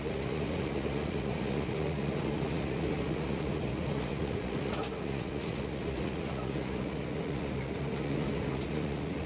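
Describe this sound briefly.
Cabin noise of an Airbus A340-600 taxiing onto the runway: a steady hum from its four Rolls-Royce Trent 500 engines at low power, with constant tones over a rumble and hiss.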